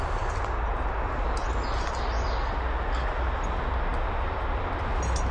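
Woodland ambience in light rain: a steady low rumble and an even hiss, with a few faint high chirps or ticks about one and a half seconds in.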